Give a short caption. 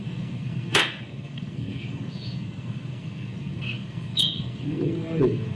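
Steady low room hum.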